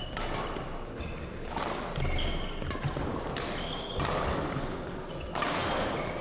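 Badminton rally: a shuttlecock struck back and forth by rackets, several sharp hits about every one to two seconds, each echoing in a large hall. Short high squeaks between the hits come from players' shoes on the court floor.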